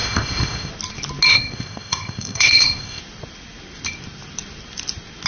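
Clear glass bowl clinking as a cat eats from it, its teeth and the food knocking the glass: a scatter of short, ringing clinks, the loudest about two and a half seconds in.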